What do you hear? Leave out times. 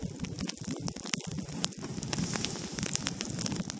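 Snowboard sliding and carving over snow: a continuous hiss and scrape peppered with many small crackles and ticks.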